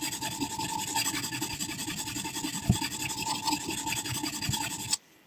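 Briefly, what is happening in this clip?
A diamond sharpening stone rubbing and rasping along a scissor blade in steady strokes, broken off abruptly a few times.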